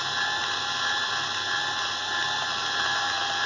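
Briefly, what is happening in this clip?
Yashica T2's built-in motor rewinding 35 mm film into its cassette, a steady whine.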